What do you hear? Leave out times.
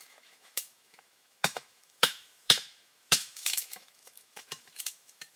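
A series of about twenty sharp cracks and knocks at irregular intervals, some in quick clusters.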